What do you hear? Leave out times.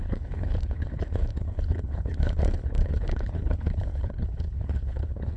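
Steady low rumble of wind buffeting the microphone of a camera riding along on a bicycle.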